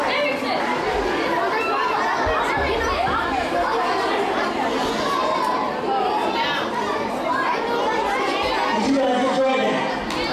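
Many children's voices talking and calling out at once in a large hall, a steady crowd babble that rises a little near the end.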